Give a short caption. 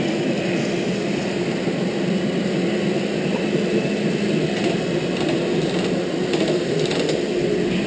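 Indoor rental go-kart being driven at speed, picked up by a helmet-mounted camera: a steady drive hum with rushing noise over it.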